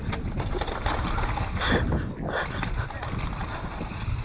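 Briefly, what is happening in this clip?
Mountain bike riding fast down a dirt trail: steady wind rumble on the camera microphone, with tyres crunching over the dirt and the bike knocking and rattling over bumps.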